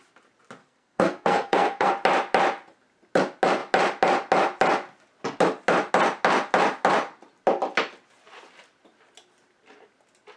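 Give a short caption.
Small hammer, thought to be bronze, peening snap rivets through a leather journal spine.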